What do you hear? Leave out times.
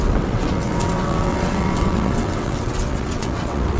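Race car engine heard from inside the caged cabin, running steadily at moderate revs in third gear at low speed, with rattles and clicks throughout.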